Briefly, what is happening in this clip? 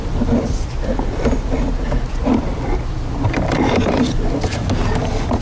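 Drain inspection camera's push cable being fed by hand into a kitchen sink waste line.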